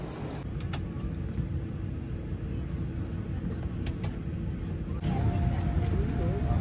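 Steady low rumble of an airliner cabin at the gate, changing abruptly about half a second in and again about five seconds in. After the second change a steady hum joins it, with faint voices murmuring near the end.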